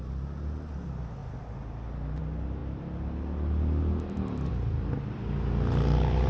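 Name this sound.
vehicle engine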